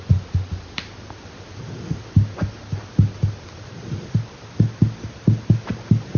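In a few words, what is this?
patting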